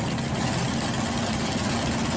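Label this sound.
car engine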